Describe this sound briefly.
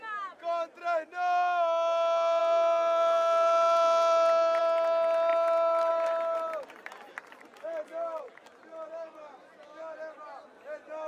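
Voices calling out.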